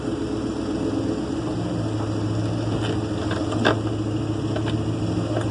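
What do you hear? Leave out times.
A motor running steadily.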